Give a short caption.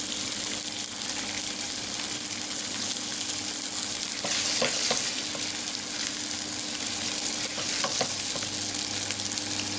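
Two crusted tuna steaks sizzling as they sear in hot oil in a frying pan. The crust is pistachio, black sesame and pine nuts. There is a steady hiss with scattered crackles and pops of spattering oil.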